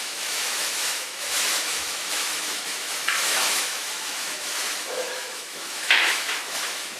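Rubbing and scraping noise, with two sharp knocks about three and a half and six and a half seconds in.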